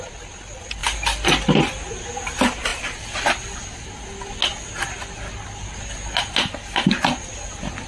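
Hands fitting a new paper cone into a 15-inch loudspeaker's metal basket: scattered sharp clicks and knocks, about ten in all, with a brief rustle of the cone near the start.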